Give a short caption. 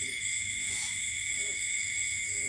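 Night insects, crickets, calling steadily in several high-pitched tones, one of them pulsing in a fast even rhythm.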